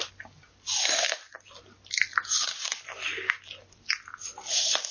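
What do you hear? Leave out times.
Close-miked eating sounds: chewing a cream-topped fresh strawberry and soft whipped-cream cake, with many small wet mouth clicks and smacks.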